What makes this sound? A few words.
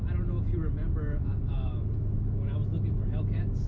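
car engine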